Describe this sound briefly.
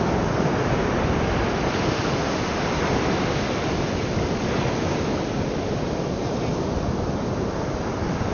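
Sea surf breaking and washing up a sand beach.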